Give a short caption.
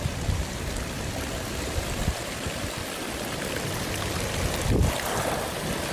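Running cast-stone garden fountains, water steadily splashing and trickling from bowl to bowl.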